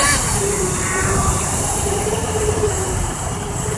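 Electric whine of a radio-controlled F1 tunnel-hull boat's 2500 kV brushless motor on a 3S battery, running at speed. The pitch wavers and dips slightly, and the sound fades as the boat runs farther away.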